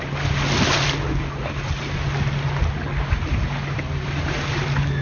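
Water rushing past a small sailboat's hull and wind on the microphone, under a steady low hum from the Torqeedo electric outboard motor running. A brief louder rush comes about half a second in.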